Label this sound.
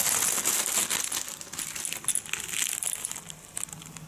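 plastic bag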